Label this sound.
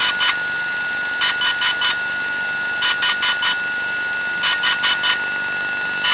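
drone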